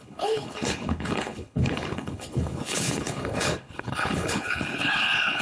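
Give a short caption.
Clear plastic storage bag crinkling and rustling as it is handled with a plush toy inside.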